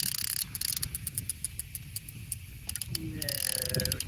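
Fishing reel ratcheting with uneven runs of fast clicks while a hooked sturgeon is played on the line.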